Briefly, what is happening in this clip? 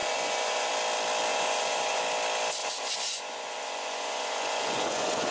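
Portable electric air compressor running with a steady hum while it inflates a stretched tire whose bead has just been seated.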